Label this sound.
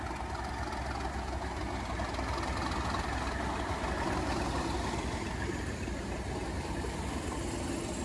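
diesel locomotive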